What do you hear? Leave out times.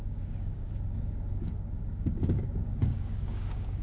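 A vehicle's engine idling, heard from inside the cabin as a steady low rumble.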